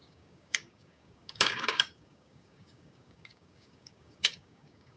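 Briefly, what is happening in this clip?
Hard plastic clicks, snaps and rattles as a car stereo's detachable faceplate is pried apart with a screwdriver and its circuit board handled, irregular and scattered, with a few louder bunches of clatter.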